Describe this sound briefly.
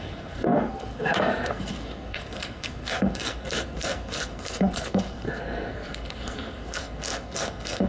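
A wire brush scrubbing a motorcycle rear brake master cylinder's adjusting rod in quick, irregular scratchy strokes, with a cloth rag rustling as the rod is rubbed clean.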